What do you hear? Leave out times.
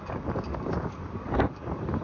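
Wind buffeting the microphone and a low rumble from the open-sided Moke Electric rolling on brick pavers, with three short knocks along the way.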